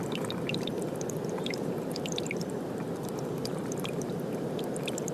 South Hill, NY, USA - Creek with crows
Stereo recording on a mixpre with shotgun mic in a field near Ithaca College with a creek running through it and crows flying around.